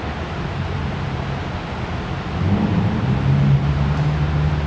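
Citroën Saxo 1.6 8V four-cylinder petrol engine running through its exhaust, stepping up to a higher, louder steady speed about two and a half seconds in, in a tiled wash bay.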